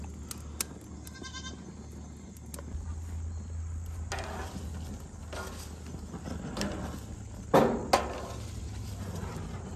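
A goat bleats once, briefly, about one and a half seconds in. Then junk mail burns on the grates of a gas grill with soft rushes of flame, and tongs knock sharply twice against the grill near the end.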